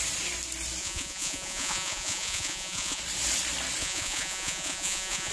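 Beef sizzling in hot oil in a kazan: a steady, loud frying hiss that jumps up suddenly right at the start, as more meat goes into the oil, with a few light clicks of spatter.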